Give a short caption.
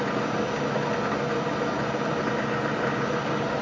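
Drill press running steadily with a plug cutter boring into a wooden board, cutting plugs for a guitar bridge-plate repair. The cutter's scraping and rasping rise and fall over the steady motor hum as each plug is cut.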